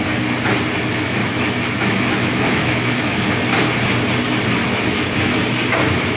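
Packaging machine running: a steady mechanical hum and clatter, with a sharp clack three times, about half a second in, near the middle and near the end.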